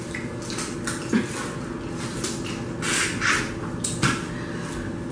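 Boiled crawfish being peeled and eaten by hand: shells cracking and wet squishing and slurping as the meat and juice are sucked out, in a few short bursts.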